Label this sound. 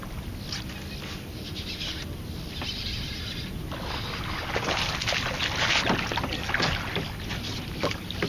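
fish splashing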